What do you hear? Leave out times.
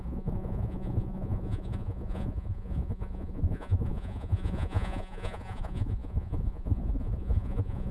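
Rally car engine heard from inside the cabin, revving hard and easing off as the car is driven flat out through the gears.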